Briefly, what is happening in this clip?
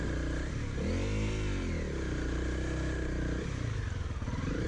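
Honda CRF250L's single-cylinder four-stroke engine riding a trail, its pitch rising and falling again and again as the throttle is worked and the gears change, with a few knocks along the way.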